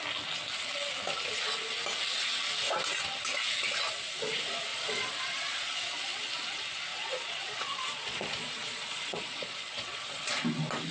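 Onions, tomatoes and ground spices frying in oil in a metal karahi, sizzling steadily, while a flat metal spatula stirs the masala and scrapes against the pan. The scraping clicks come in clusters, about two and a half to three and a half seconds in and again just past the middle.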